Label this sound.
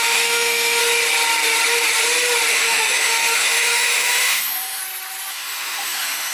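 electric drill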